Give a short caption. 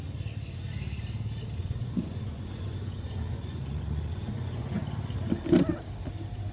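Outdoor ambience.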